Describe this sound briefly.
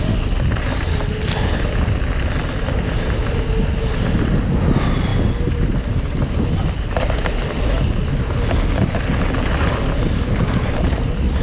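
Wind buffeting the microphone and mountain bike tyres rolling fast over a dirt trail, a steady loud rush. A few sharp clicks and rattles from the bike come through it.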